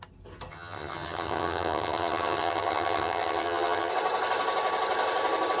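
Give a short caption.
A small metal lathe spins up after a couple of clicks and runs with a steady whine while a hand file is held against the turning aluminium standoff to clean up and deburr its edge.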